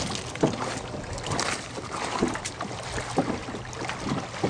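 Small waves lapping and slapping irregularly against a beached Hobie Pro Angler kayak's hull at the water's edge, over wind noise on the microphone.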